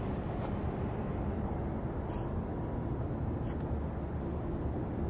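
Steady low rumble of city traffic noise, with three faint short high hisses spread through it.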